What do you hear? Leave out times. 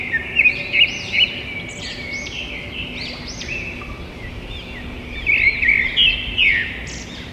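Small songbirds singing: many short chirps and quick trills that come in louder bursts several times, over a faint steady hum.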